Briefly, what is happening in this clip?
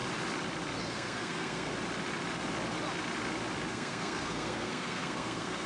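A boat's engine running with a steady drone, under the rush of wind and water.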